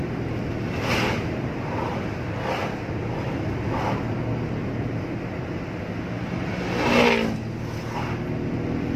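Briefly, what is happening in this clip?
Toyota Wigo being driven: steady engine and road rumble, with a few short knocks.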